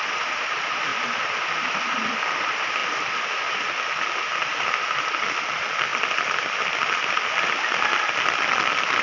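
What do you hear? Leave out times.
Steady rain falling on plants and wet ground.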